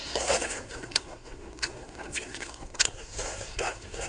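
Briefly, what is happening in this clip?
Close-miked eating sounds: biting and gnawing on braised, chili-coated sheep's tongue, with many quick wet clicks and smacks and three longer, noisier stretches of tearing at the meat.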